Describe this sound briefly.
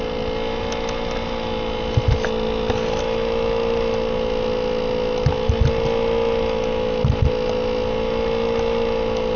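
Steady electrical hum in the recording, with a few soft clicks from working the computer.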